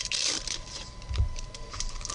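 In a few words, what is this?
card pack wrapper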